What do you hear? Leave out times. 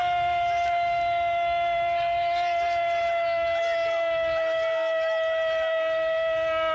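Radio football commentator's goal cry.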